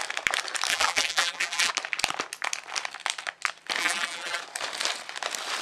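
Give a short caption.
Clear plastic bag holding small plastic building bricks being handled and opened, crinkling loudly and continuously.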